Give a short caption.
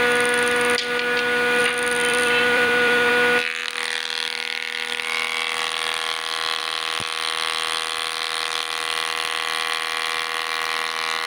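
Combination planer-jointer machine running with a steady whine, while a curved wooden piece is shaped against the small cutter on its side spindle.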